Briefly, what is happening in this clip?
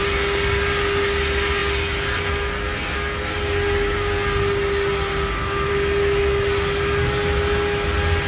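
Hand-held power tool running steadily on steel, a constant motor whine over a grinding hiss.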